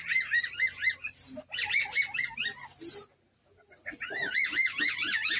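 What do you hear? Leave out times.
A caged civet giving rapid, wavering high-pitched trilling calls in three bouts with short pauses between them. The calls come as the civets are coming into heat in the breeding season.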